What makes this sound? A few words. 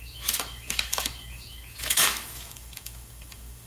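chicken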